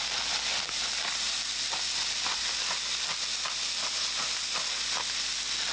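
Striped bass fillets frying in olive oil in a nonstick pan: a steady high sizzle with frequent small, irregular crackles and pops.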